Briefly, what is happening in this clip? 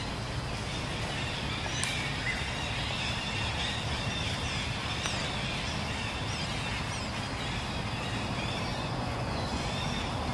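Outdoor forest ambience: a steady low background noise with a thin, steady high drone like insects, overlaid by many short chirping animal calls that come and go in clusters.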